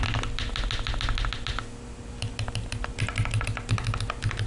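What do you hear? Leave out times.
Typing on a Mode80 mechanical keyboard with lubed Durock POM switches, an FR4 plate and EPBT keycaps.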